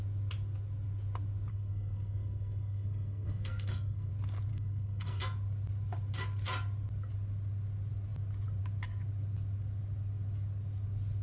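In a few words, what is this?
hum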